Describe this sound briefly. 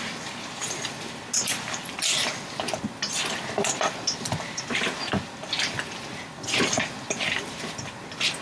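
Silicone spatula stirring roasted Brussels sprouts coated in buffalo sauce in a stainless steel bowl: quiet, irregular wet squishing with scattered clicks and scrapes against the bowl.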